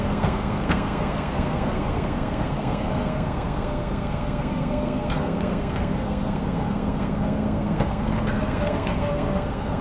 Centre, Ottignies-Louvain-la-Neuve, Belgique - Construction works
Huge construction works, with a lot of cranes and something like 40 workers.